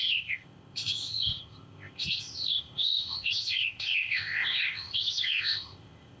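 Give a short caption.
Songbirds chirping: many short, high calls that sweep down in pitch, coming in quick clusters with brief pauses between them.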